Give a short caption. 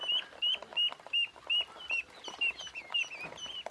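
A brood of ducklings peeping in quick runs of short, high calls as they feed from a plastic basin.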